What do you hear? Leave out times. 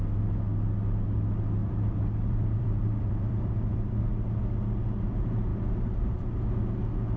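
Chevrolet K10 pickup's carbureted engine, fed by a Holley four-barrel, running steadily while cruising under light load, heard from inside the cab along with road noise.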